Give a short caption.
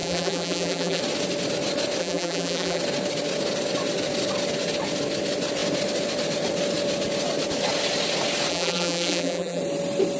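Sandblast cabinet running: a steady loud hiss of compressed air and abrasive blasting a steel crown gear and pinion, with a steady tone underneath.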